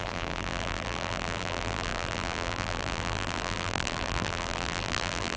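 Steady rush of a shallow river flowing over stones, with a low wind rumble on the microphone. A few faint clicks come through about three and a half and four and a half seconds in.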